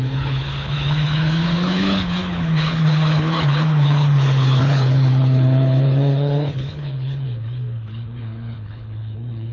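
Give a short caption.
A race car's engine driven hard through a slalom course, its note climbing under acceleration and dropping for braking and gear changes.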